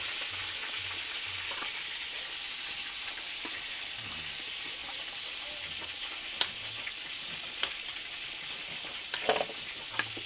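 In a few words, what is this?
sizzling pot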